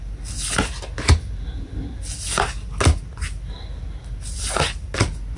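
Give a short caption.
Glossy black-and-gold tarot cards being flipped through by hand, one card at a time.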